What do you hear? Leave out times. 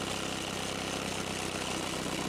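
A small 65 cc three-cylinder five-stroke engine running steadily; its central cylinder works on the exhaust gas pressure of the two outer cylinders.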